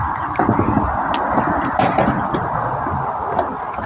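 Skateboard knocking against a concrete driveway: a small knock under a second in, then a sharp, loud clack about two seconds in with a lighter one just after, over a steady faint hiss.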